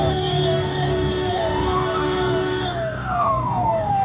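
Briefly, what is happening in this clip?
Ambulance siren sounding continuously while the vehicle drives.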